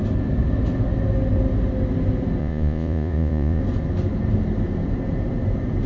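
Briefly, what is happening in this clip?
Light rail tram running, heard from inside the car: a steady low rumble with a faint high whine and a few faint clicks.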